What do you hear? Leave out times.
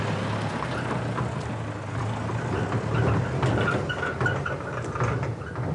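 A vehicle towing an open trailer drives off along a rough dirt track, its engine running low and steady while the trailer rattles and clunks over bumps.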